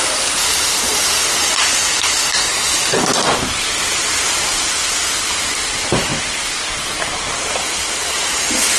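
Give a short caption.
Beef strips and vegetables sizzling in oil on a hot cast iron griddle, a steady frying hiss. A few sharp knocks and scrapes of wooden spatulas stirring the food stand out.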